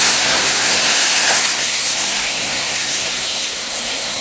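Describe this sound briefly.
Lionel three-rail toy train running on metal track: a steady mechanical rattle and whirr of motor and wheels.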